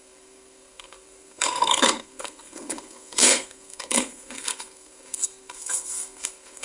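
Black plastic DVD keep case being handled and opened: a brief rustle of handling, then one sharp plastic click about three and a half seconds in as the case opens, followed by lighter clicks and taps against the plastic. A faint steady hum sits underneath.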